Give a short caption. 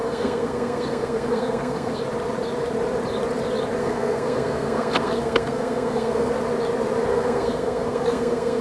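Honeybees buzzing steadily at an observation hive's entrance: the even, continuous hum of many bees at once.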